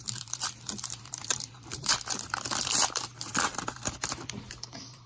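Foil wrapper of a 2008 SP Rookie Edition football card pack crinkling and tearing as it is opened by hand, in irregular crackles that die away near the end.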